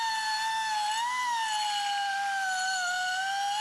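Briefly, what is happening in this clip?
Hand deburring tool scraping the cut edge of a steel tube, chattering into a loud, high-pitched squeal whose pitch wavers slightly.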